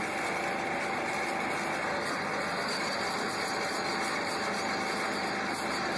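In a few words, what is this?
pile driver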